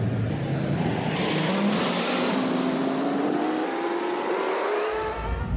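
A motor vehicle accelerating along the street, its engine pitch climbing steadily for about four seconds, loudest as it passes about one and a half seconds in.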